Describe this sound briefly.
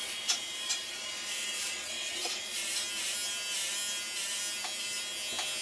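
Electric hair clippers buzzing steadily as they are run over the scalp, shaving short hair down close.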